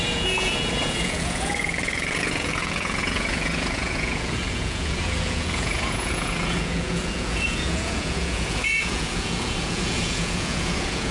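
Busy city street traffic heard from inside a moving car: a steady rumble of car and motorcycle engines, with a short horn toot about eight and a half seconds in.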